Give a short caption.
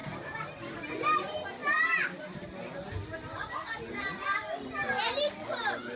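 A crowd of schoolchildren chattering and calling out.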